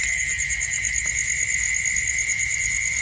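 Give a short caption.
Steady chorus of crickets and other insects: continuous high trilling at several pitches, with a few faint rustles in straw.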